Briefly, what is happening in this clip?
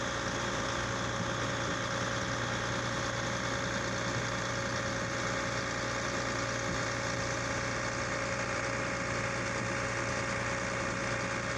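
Engine of an Orkel MP2000 Compact silage baler-wrapper running steadily at a constant speed, its even drone unchanged throughout.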